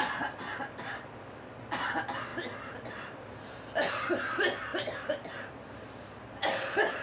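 A woman coughing in four fits, each of several quick coughs, while smoking a cigarette.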